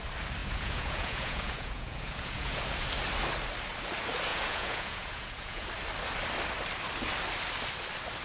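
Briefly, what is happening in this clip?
Ocean surf breaking on a rocky shore.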